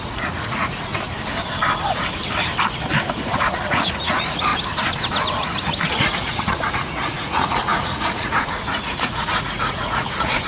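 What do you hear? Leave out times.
Rottweiler panting steadily.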